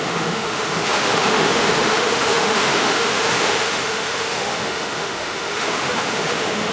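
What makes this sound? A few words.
ocean waves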